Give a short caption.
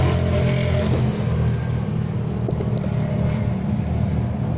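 A motor vehicle passing by.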